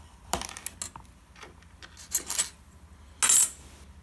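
Hobby knife cutting through a short length of PTFE tube on a particleboard scrap: a sharp click about half a second in, a few small ticks and a brief scrape. Near the end comes the loudest sound, a short metallic clatter as the knife is put down.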